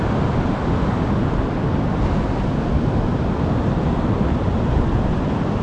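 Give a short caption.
Heavy surf from a rough sea breaking on the shore.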